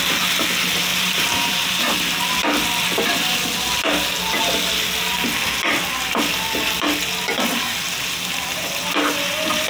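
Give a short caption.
Pumpkin cubes sizzling in hot oil and masala in a kadhai while a steel ladle stirs them.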